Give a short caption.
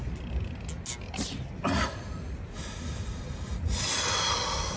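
A man breathing out heavily.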